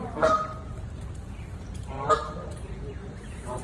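Canada geese honking: two short, loud honks, one about half a second in and one a little after two seconds, then a fainter call near the end.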